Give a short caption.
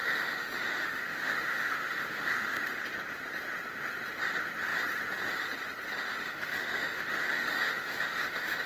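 Steady rushing hiss of water and wind as a windsurf board planes fast across choppy lake water, swelling slightly now and then.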